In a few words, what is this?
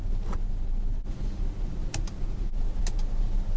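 car horn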